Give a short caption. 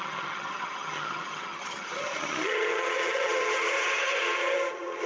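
Steam whistle of a Climax geared logging locomotive sounding two long blasts, a chord of several tones with a breathy hiss, split by a short break, over the low running noise of the approaching train.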